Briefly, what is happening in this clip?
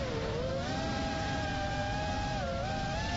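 Electric motor and propeller whine of the chase aircraft carrying the camera, rising and falling in pitch as the throttle changes.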